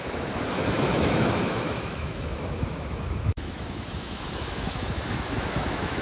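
Small waves washing up on a sandy beach, with wind rumbling on the microphone. The surf swells about half a second in, and there is a momentary break about halfway through.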